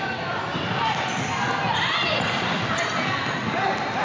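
Futsal being played on a hardwood gym floor: the ball knocking and bouncing on the boards, sneakers squeaking, and voices of players and spectators calling out in the large hall.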